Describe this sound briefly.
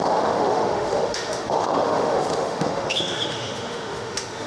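Soft tennis rally.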